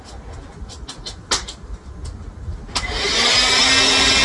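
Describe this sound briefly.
A few light clicks and one sharp click.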